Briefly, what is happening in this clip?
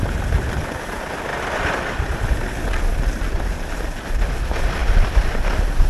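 Wind buffeting an action camera's microphone during a downhill ski run, with low rumbling gusts now and then, over the steady hiss and scrape of skis sliding on groomed snow that swells and fades again and again.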